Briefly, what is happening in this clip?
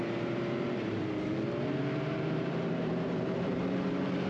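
Snowmobile engine running at trail speed, its pitch rising and falling with the throttle.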